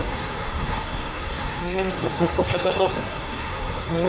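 Young goats bleating: a short call about halfway through, then a longer, quavering bleat just before three seconds.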